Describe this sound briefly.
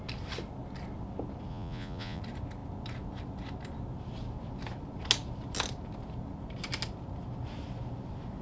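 Cordless drill boring a 3/16-inch pilot hole into the wall.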